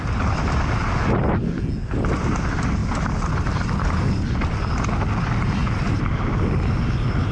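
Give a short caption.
Wind rushing over the microphone mixed with the rumble and rattle of a Specialized Demo downhill mountain bike rolling fast over a dirt trail. The noise is steady and dips briefly a few times.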